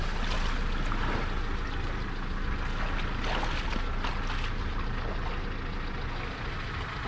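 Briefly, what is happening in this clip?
Boat engine running steadily under a broad rushing noise, with the boat under way.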